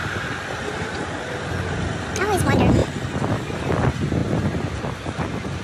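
Tour buses idling with a steady low rumble, under people's voices; the loudest stretch of talk comes about two and a half seconds in.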